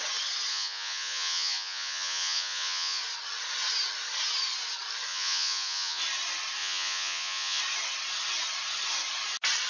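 Handheld rotary sander, an angle-grinder-type tool with a foam-backed sanding disc, running steadily while grinding down a wooden knife handle. It makes a dense, hissing grind over the motor's hum, with the pitch dipping at each pass about once a second through the middle.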